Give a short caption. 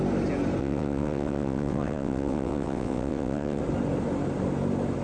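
A steady engine drone.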